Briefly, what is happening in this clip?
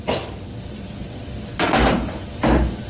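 Garlic press clicking and knocking as garlic is pressed into a wok: a couple of light clicks.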